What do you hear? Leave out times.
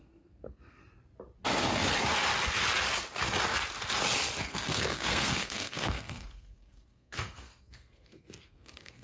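Plastic packaging being unwrapped.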